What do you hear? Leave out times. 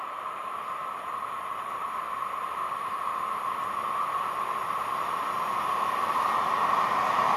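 Croatian Railways electric locomotive hauling a container freight train, approaching along the track and growing steadily louder.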